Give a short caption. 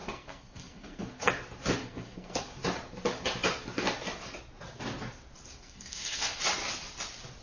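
Hockey card packs being handled and opened by hand: foil wrappers crinkle and rustle, and cardboard and cards give sharp clicks and taps.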